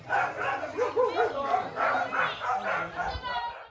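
Indistinct voices of several people talking at once, cutting off suddenly at the end.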